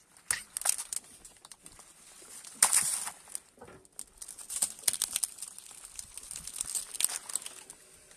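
Car tyre crushing plastic piping bags filled with soft paste on gravelly asphalt: irregular crinkling and crackling of plastic with crunching grit. The loudest burst of crackling comes about two and a half seconds in, as a bag splits open under the tyre.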